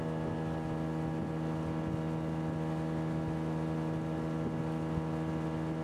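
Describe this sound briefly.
Outboard motor of a small boat running at a steady cruising speed: a constant hum that holds one pitch.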